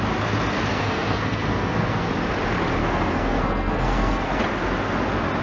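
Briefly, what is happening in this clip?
Demolition excavator's diesel engine running steadily.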